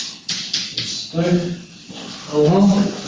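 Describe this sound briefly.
Chalk writing on a blackboard.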